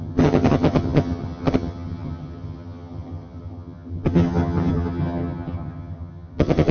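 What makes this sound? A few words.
fireworks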